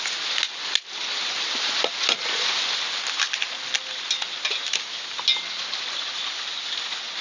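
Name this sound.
frying pan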